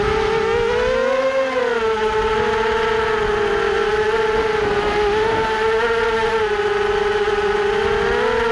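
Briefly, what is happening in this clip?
Motor and propeller of a small low-flying aircraft running steadily as a pitched drone.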